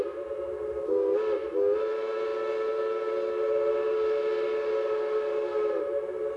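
Steam locomotive chime whistle sounding a chord of several tones: a long blast, a couple of brief breaks about one and a half seconds in, then another long blast of about four seconds that sags slightly in pitch and fades near the end.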